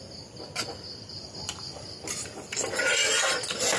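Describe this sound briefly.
Crickets chirping steadily in the background, with a couple of light clicks early on.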